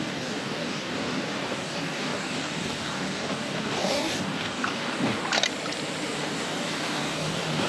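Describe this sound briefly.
Stream water flowing steadily, with a few short sharp sounds standing out now and then.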